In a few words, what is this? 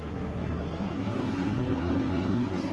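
vehicle engine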